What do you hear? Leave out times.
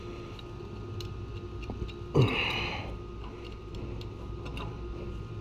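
Metal hand tools being handled on a steel boiler top: scattered light clinks and knocks.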